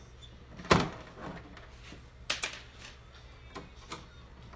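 Sharp clicks and taps of a screwdriver and loose screws against a TV's plastic rear cover while its screws are removed. The loudest comes about a second in, a quick pair follows halfway through, and two lighter ones come near the end.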